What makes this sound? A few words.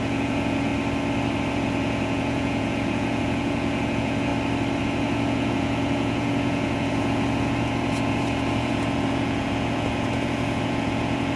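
aquarium pump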